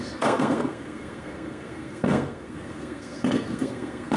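Metal hand tools, a hammer, screwdrivers and a chain among them, being set down on a wooden workbench: about five separate clunks and clatters at uneven intervals, some in quick pairs.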